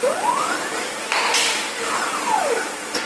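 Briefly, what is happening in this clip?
CNC milling machine's axis drives and spindle whining up and down in pitch with each move of a slow automatic tool change.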